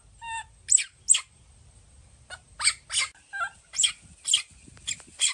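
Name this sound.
animal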